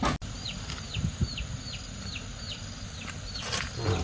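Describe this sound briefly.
A sharp click.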